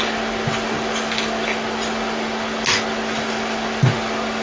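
Steady electrical hum with a sharp click about three seconds in and a dull thump a second later, from small hardware being handled.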